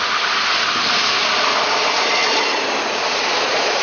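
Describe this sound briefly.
SA133 diesel railcar passing close by on jointed track, its run of wheel and engine noise building up, peaking mid-way and fading.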